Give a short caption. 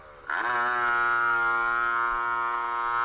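1978 Honda Hobbit moped's tuned 50cc two-stroke single (Stage6 R/T MK1 kit) pulling away from idle under hard throttle.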